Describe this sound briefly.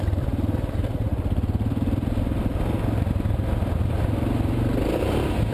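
Suzuki DR650 dual-sport motorcycle's single-cylinder four-stroke engine running as the bike is ridden along a dirt trail, the revs rising and falling several times with the throttle.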